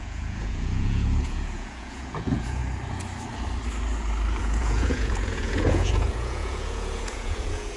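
Tata Tiago hatchback driving slowly over a rutted, rocky dirt track, its engine and tyres making a low rumble, with two sharp knocks from stones about two and five and a half seconds in.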